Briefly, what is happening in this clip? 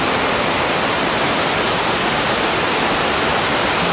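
A fast-flowing river rushing steadily: an even, unbroken wash of water noise.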